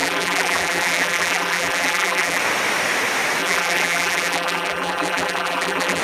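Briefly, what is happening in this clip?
Steady rushing of a fast-flowing stream, an even hiss of water with no breaks.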